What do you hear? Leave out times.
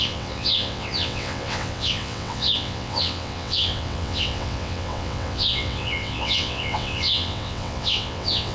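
A small wild bird chirping over and over.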